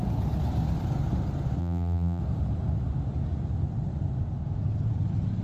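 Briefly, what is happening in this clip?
Low engine rumble of passing vehicles. A Harley-Davidson cruiser motorcycle rides by.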